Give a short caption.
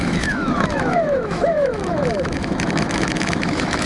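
The 70mm electric ducted fan of an RC jet running at low throttle while it taxis, giving a steady whine over a constant rush of air.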